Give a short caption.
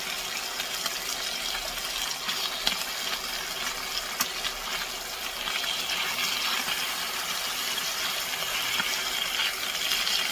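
Thinly sliced pork belly sizzling steadily in a hot frying pan, with occasional small pops and clicks.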